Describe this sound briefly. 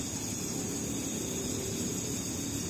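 Night insect chorus of crickets.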